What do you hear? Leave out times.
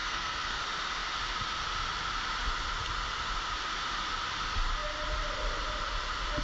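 Steady rush of an underground waterfall, with a few light clicks and knocks.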